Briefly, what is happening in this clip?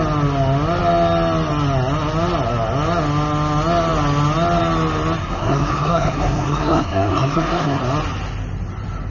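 Chainsaw cutting through a tree trunk, its engine pitch wavering up and down under load.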